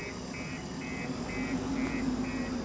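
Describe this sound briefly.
JCB 3DX backhoe loader's diesel engine running steadily.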